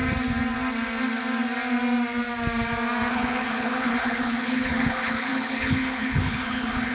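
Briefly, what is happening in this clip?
Hexacopter's six electric motors and propellers whining steadily in a hover while carrying a heavy payload of 1.65 kg plus 1 kg of batteries, the pitch wavering slightly as the throttle corrects.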